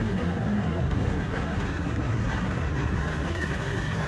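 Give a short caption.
Honda CRF1100L Africa Twin's 1084 cc parallel-twin engine running while the bike is ridden, heard close up at the engine, blended with steady road and wind rush. Loud and even, with no clear revving.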